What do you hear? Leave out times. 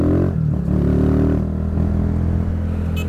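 Honda CG Fan 150 single-cylinder four-stroke motorcycle engine pulling under way.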